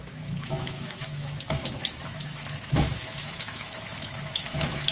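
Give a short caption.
Tempeh slices frying in hot cooking oil in a wok, a steady sizzle full of small crackles and pops.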